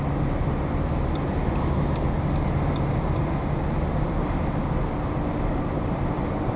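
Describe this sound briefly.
Steady in-cabin noise of a Volkswagen Passat B8 with a 150 hp 2.0 TDI four-cylinder diesel cruising at highway speed: a low, even engine drone under steady tyre and wind noise.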